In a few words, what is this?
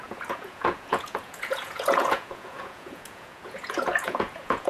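liquid splashing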